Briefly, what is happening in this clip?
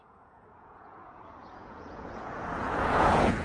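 A car driving past on the road.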